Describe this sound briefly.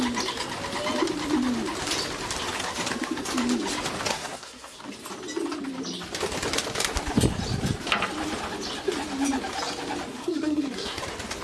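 A flock of racing pigeons cooing in a loft, their warbling calls repeating over one another without a break, with wings flapping now and then.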